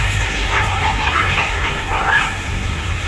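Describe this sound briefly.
Busy shopping-mall ambience: a steady low hum and hiss of the crowded hall.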